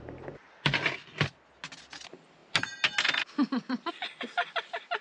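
Metal cutlery and dishes clattering while being rummaged out of a storage compartment: a few sharp knocks, then a quick run of rattling, ringing strikes from about halfway through.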